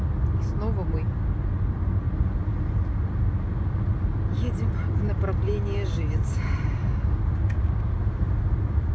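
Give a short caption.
Steady low rumble of road and engine noise inside a car's cabin at highway speed.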